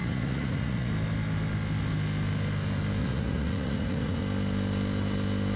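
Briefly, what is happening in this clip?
KTM Duke 390 single-cylinder engine running through an Akrapovic Racing Line exhaust while riding. The exhaust note stays fairly level for long stretches and falls and rises with the throttle.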